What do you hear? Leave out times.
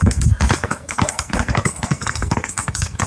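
Several basketballs being dribbled at once on an asphalt court: many quick, overlapping bounces with no common beat.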